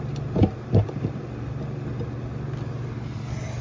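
Camera being handled close against the body: two soft knocks about half a second and a second in, over a steady low hum.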